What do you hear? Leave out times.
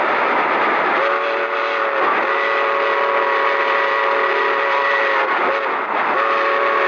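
Steam locomotive whistle sounded through a sound-changer app: a series of long, steady blasts of several notes at once.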